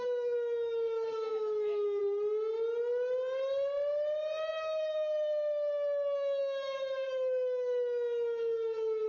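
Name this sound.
tornado siren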